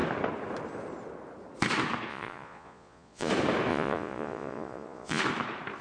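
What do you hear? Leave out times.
500-gram consumer fireworks cake (Velociraptor) firing its mortar shots one after another.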